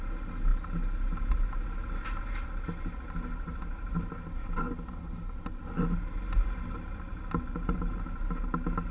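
Motorcycle running slowly across a slatted suspension-bridge deck: a steady low engine rumble with scattered knocks and rattles.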